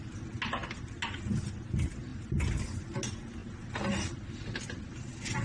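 Sink drain pipe and braided water hoses being handled and pushed onto their fittings by hand: a string of irregular clicks, taps and knocks, with a heavier thump about two and a half seconds in.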